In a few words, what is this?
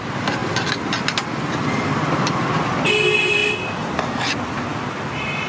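traffic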